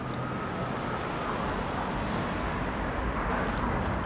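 Steady traffic rumble and road noise, with a thin high whine over the first second and a half.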